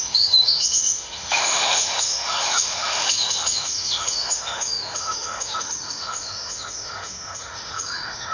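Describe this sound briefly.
Caged white-eye (pleci dabu) singing hard: a rapid, unbroken twitter of high chirps.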